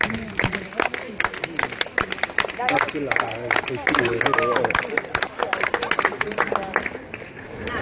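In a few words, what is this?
clapping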